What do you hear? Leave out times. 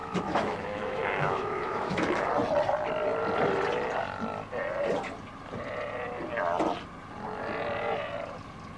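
Steller sea lions calling from the water: many overlapping calls that follow one another without a break.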